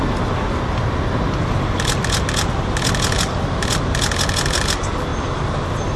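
Steady rumble of city road traffic, with clusters of sharp clicks in the middle and a louder wash of noise coming in near the end.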